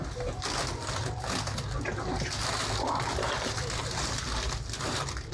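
Cellophane wrapping on a flower bouquet crinkling and rustling as it is laid down, a dense crackle of small clicks that starts about half a second in and dies away near the end.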